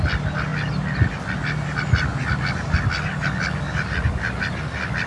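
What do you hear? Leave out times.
Ducks and other waterfowl calling over and over, a busy run of quacks and honks.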